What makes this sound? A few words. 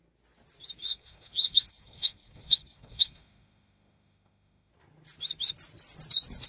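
tit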